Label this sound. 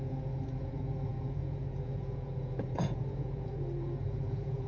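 hum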